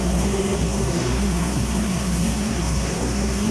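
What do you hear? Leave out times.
Automatic girth welding machine running a submerged-arc horizontal seam under granular flux.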